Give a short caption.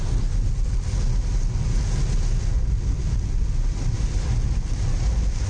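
Road and wind noise from a moving vehicle: a heavy, steady low rumble.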